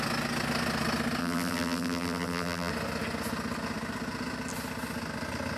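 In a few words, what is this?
fire truck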